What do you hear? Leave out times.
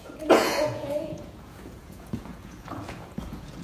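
People's voices in a large, echoing room.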